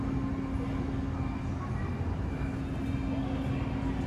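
Steady low rumble and hum of underground station ambience, with no distinct events.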